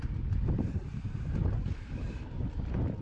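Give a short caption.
Mountain bike ridden along a dirt singletrack trail: tyre rumble with frame and drivetrain rattle.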